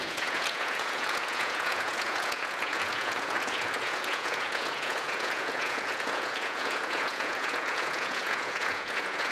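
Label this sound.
applause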